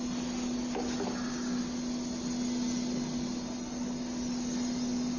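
Oil sizzling steadily on a nonstick tawa under a frying chapati ada: a steady high hiss over a low hum, with a couple of light spatula clicks on the pan about half a second in.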